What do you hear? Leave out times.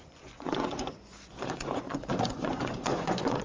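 A car battery bumping and scraping as it is lowered into its plastic tray and shoved into place.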